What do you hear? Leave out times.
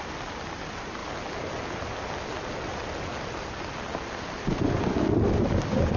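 Steady rain falling on an umbrella.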